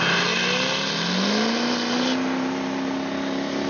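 Diesel mega mud truck engines at full throttle under heavy load in a tug of war, revving up over about the first two seconds and then held steady at high revs. The huge mud tyres are spinning on the wet slab.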